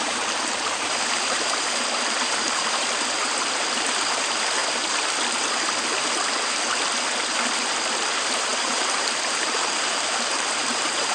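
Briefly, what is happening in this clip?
Shallow rocky stream flowing steadily over stones, a constant rushing babble.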